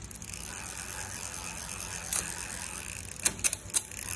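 Vintage Panasonic road bike's drivetrain turning on a stand: the chain runs over the rear cogs and derailleur with a steady whir as the rear wheel spins. A few sharp metallic clicks come through, one about halfway through and a quick cluster of them near the end.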